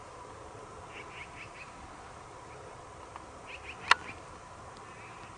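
Short, high chirps of elk cows and calves, coming in small groups of three or four quick calls. A single sharp click or snap a little past the middle is the loudest sound.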